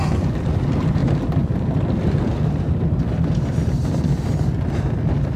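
Steady wind noise on the microphone over the low, steady hum of a slowly moving truck.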